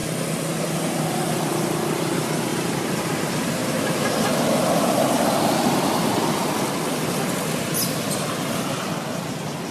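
A passing motor vehicle: engine hum and road noise that swell to a peak about halfway through, then fade.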